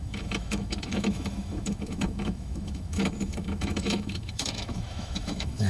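Light metal clicks and clinks, irregular and scattered, of a washer, lock washer and wing nut being worked by hand onto a battery terminal stud, with a louder knock near the end.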